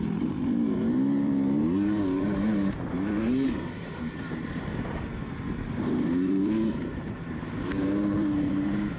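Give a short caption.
Dirt bike engine revving up and dropping back again and again as the throttle is worked through the gears, over a steady rush of noise.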